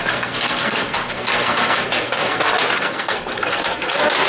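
Footsteps of people walking, about two steps a second, getting louder near the end.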